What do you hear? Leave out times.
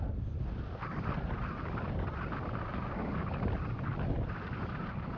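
Wind buffeting the microphone of a camera carried on a moving bicycle, a loud, steady rumbling rush.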